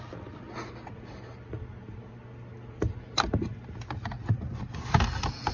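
Hands handling the parking brake assembly and plastic console trim of a 2015 Dodge Dart: scattered small clicks, taps and rustles, with sharper knocks in the second half and the loudest knock near the end.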